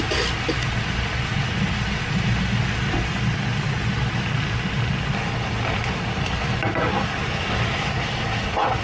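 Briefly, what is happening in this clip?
Soft tofu, egg and bean sprouts sizzling in a nonstick frying pan as they are stirred with a spatula and chopsticks. Scattered sharp clicks and knocks come from the utensils striking the pan.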